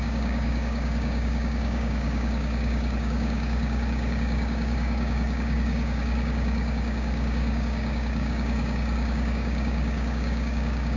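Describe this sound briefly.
Engine-driven pond pump running steadily at constant speed with a deep, even hum as it draws down the pond.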